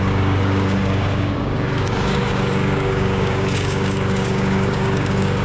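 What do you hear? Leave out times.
Toro 22-inch Recycler walk-behind lawn mower running steadily at constant speed, with a scattered crackle of debris through the deck.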